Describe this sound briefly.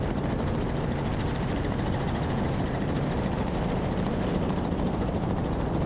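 Small helicopter in flight, heard close up from outside the fuselage: its rotor and engine make a steady low hum over a constant rush of air.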